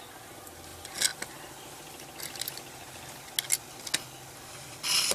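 Hands handling a 1:64 diecast model van and its small loose parts, making a scatter of light clicks and taps spread through, then a short rasping rub about five seconds in, over a low steady hum.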